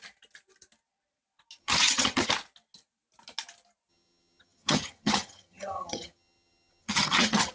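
Plastic water bottle clattering as it is flipped and lands, in a short noisy burst about two seconds in and a louder one near the end, with two sharp knocks in between.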